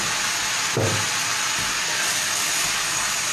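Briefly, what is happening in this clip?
Pork spare ribs and sausages sizzling as they brown in a steel pot, being turned over.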